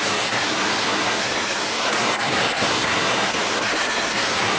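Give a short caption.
Steady hiss of radio static from an airband receiver, with no voice coming through.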